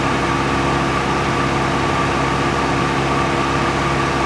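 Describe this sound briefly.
Steady engine drone from a small aircraft: an even hum of several held tones that never changes in pitch or level.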